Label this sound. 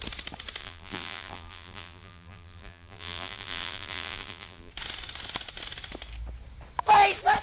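voice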